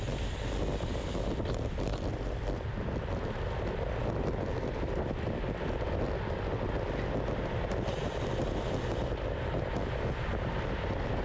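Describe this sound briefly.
Steady wind rushing over the microphone of a bicycle-mounted action camera, with the deep rumble of road-bike tyres rolling on asphalt.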